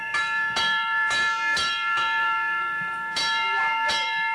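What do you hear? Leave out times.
A toddler beating a stainless steel mixing bowl with a wooden spoon.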